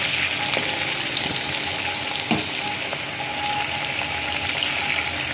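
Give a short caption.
Battered chicken pieces deep-frying in hot refined oil in a kadai: steady sizzling with scattered crackles and pops as more pieces are dropped in one by one.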